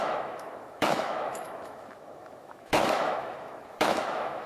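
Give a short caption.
A string of single gunshots from a shooter working through a practical-shooting stage, each shot sharp with a ringing echo.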